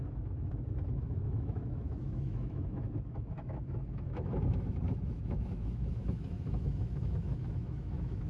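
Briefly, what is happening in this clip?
Automatic car wash heard from inside the car: water spray and washing equipment beating on the body and windshield make a steady low rumble, with scattered knocks and slaps.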